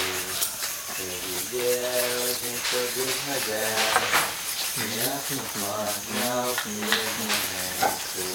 Mapia- Amazonas, Brazilië - Mapia-Santo Daime-scraping of Banisteriopsis caapi
Mapia- church of Santo Daime- preperations to make Ayahuasca drink. This is the sounds of the scraping of Banisteriopsis caapi, the DMT holding ingredient. The songs are called hinario's and are received from the plant spirits.
Região Norte, Brasil, 7 July 1996, 09:17